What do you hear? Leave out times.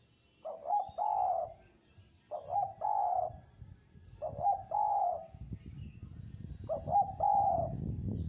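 Spotted dove (derkuku) cooing over and over.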